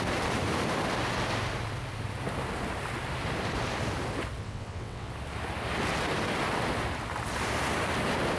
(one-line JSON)
{"title": "Lieyu Township, Taiwan - Sound of the waves", "date": "2014-11-04 09:43:00", "description": "Sound of the waves\nZoom H2n MS +XY", "latitude": "24.45", "longitude": "118.24", "altitude": "8", "timezone": "Asia/Shanghai"}